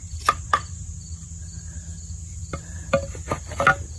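Bow drill with a mullein spindle on a cedar hearth board: the last few quick strokes of the bow, each a sharp click, stop just under a second in. A few scattered wooden knocks follow near the end as the spindle and board are lifted off and set down on the stone. Insects drone steadily and high-pitched throughout.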